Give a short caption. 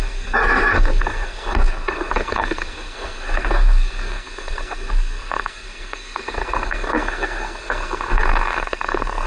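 Mountain bike rolling on hard-packed wet sand, heard from a bike-mounted camera: scattered clicks and rattles from the bike.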